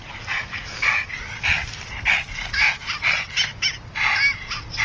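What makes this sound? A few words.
dog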